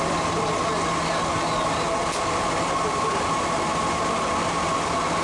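Santiago Metro Line 2 subway train running, heard from inside the carriage: a steady rumble and rolling noise with a steady high tone over it.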